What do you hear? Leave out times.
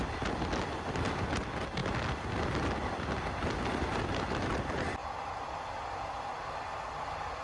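Passenger train running at speed.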